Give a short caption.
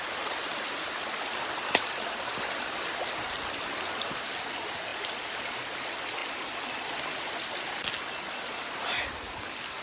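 Steady rush of running water from a stream.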